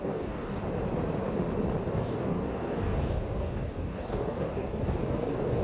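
Wind rushing over the microphone in a steady low rush, heard while riding an open chairlift.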